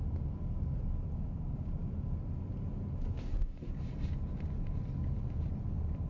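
Steady road rumble of a car being driven through town, heard from inside the cabin: low engine and tyre noise. A brief rise in hiss comes about halfway through.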